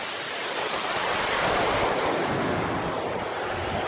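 Hydrogen-peroxide rocket motor of a drag-racing rocket bike firing at launch: a loud, steady rushing roar that starts suddenly, its highest hiss thinning a little past halfway.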